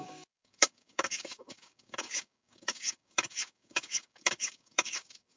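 A kitchen knife slicing a seaweed-wrapped kimbap roll on a wooden cutting board: a series of short cuts, each ending in a light tap on the board, about two a second.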